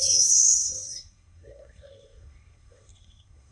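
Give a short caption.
Common swifts screaming.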